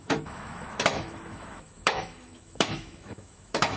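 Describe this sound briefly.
Staples being driven to fasten hardware cloth over vent holes in a plastic IBC tote.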